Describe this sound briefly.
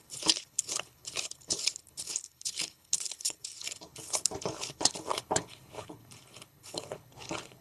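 Pomegranate seeds tumbling from a pan into a plastic colander.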